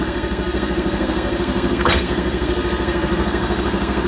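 Air compressor running steadily with a rapid, even pulsing. A single sharp metallic knock comes about two seconds in.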